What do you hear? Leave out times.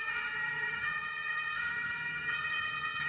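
Several German two-tone fire engine sirens (Martinhorn) sounding at once, each stepping between its two notes out of step with the others.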